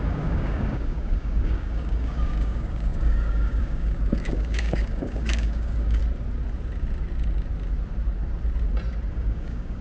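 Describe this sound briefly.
City street traffic noise heard from a moving bicycle.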